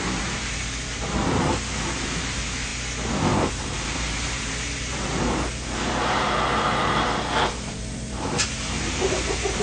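Carpet cleaning equipment: a steady low hum under an even hiss, with a swish about every two seconds, a louder hissing stretch about two-thirds of the way through, and one sharp click near the end.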